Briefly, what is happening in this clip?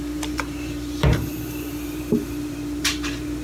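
Painting tools being handled on a work table.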